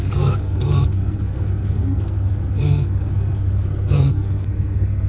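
Steady low rumble of a vehicle engine running. Over it come four short, low grunts from a 6-week-old Landrace piglet in its straw-lined wire crate.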